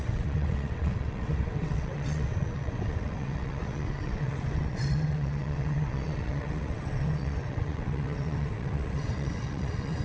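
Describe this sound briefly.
Ballast hopper cars of a freight train rolling past, a steady rumble of steel wheels on rail.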